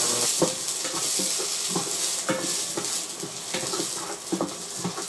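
Wooden spatula stirring in a stainless steel pan, knocking and scraping against the pan about twice a second, over the steady sizzle of garlic, onion and ginger sautéing in oil.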